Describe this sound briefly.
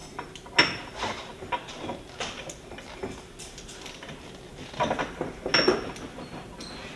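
Scattered metallic clicks and knocks from hand work on a ring-and-pinion gear housing, as the carrier bearing adjuster is turned to add backlash between ring gear and pinion.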